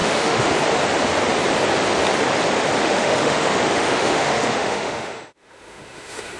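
Steady rushing noise with no distinct pattern, cut off abruptly about five seconds in, leaving fainter background noise.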